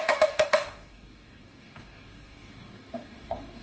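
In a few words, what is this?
coffee container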